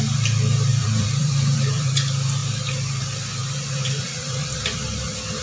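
Washing machine running: a steady low motor hum that gives way to a lower rumble about four and a half seconds in, with a few faint clicks on top.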